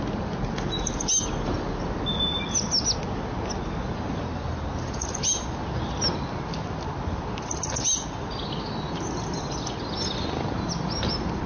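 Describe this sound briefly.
Bird chirping.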